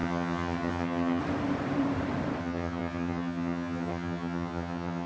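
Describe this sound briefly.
Rubber-tyred Montreal metro train (AZUR) pulling out of the platform.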